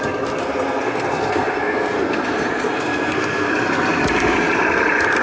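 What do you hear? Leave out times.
Lionel O-gauge Doodlebug model motor car running on the layout track: a steady mechanical rumble of its motor and wheels on the rails.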